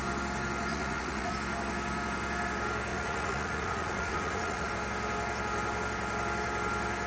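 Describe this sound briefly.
Case IH 1056 XL tractor's six-cylinder diesel running steadily under load while pulling harrows across a field, heard from inside the cab.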